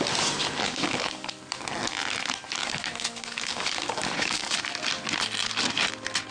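Thin white package wrapping crinkling and rustling as hands unfold and crumple it, in an irregular run of quick crackles.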